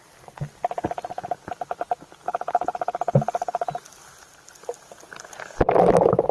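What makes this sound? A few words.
water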